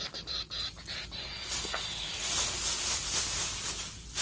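Thin plastic shopping bag crinkling and rustling as a hand rummages inside it, with a brief squeak about two seconds in.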